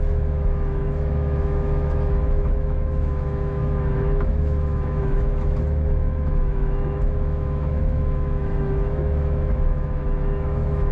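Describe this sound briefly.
Hitachi ZX48U mini excavator's diesel engine running steadily under working load, with a steady whine held on top as the boom and bucket dig.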